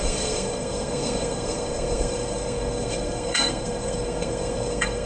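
A spatula scrapes cooked potato stuffing out of a non-stick frying pan into a bowl. The pan and spatula knock against the bowl in a few sharp clinks, the loudest about three and a half seconds in.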